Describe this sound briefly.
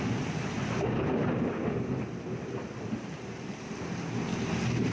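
Heavy tropical downpour: a steady hiss of rain with rainwater running along a flooded pavement edge.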